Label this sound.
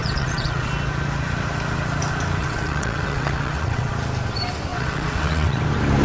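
motorcycle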